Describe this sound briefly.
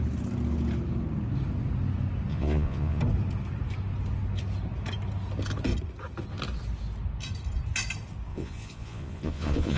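Shopping bags and gear rustling and knocking as they are carried to and loaded into a minivan's open cargo area.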